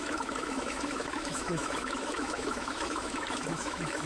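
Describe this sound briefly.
Small forest stream trickling steadily over rocks.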